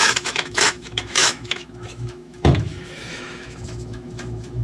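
Salt grinder being twisted by hand: a few short grinding strokes about every half second, then a single knock just past halfway as it is set down on the counter.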